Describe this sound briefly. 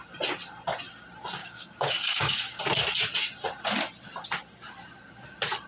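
Irregular knocks, clatters and rustling from a person getting up from a desk chair and moving about.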